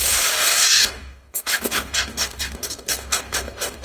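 A breathy hiss through the teeth lasting about a second, then a run of soft, irregular clicks, several a second.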